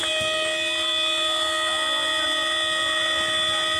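Sports hall timing horn sounding one long, steady note for about four seconds, signalling the end of the match.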